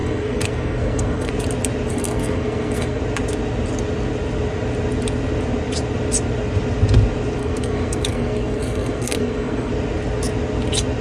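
Hobby-knife blade scraping and chipping cracked back glass off an iPhone 12 Pro Max, heard as irregular small scratchy clicks of steel on glass over a steady low hum. A soft thump comes about seven seconds in.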